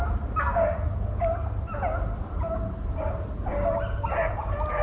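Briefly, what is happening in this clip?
A pack of rabbit hounds giving voice: many overlapping short barks and bawls from several dogs, continuing without a break.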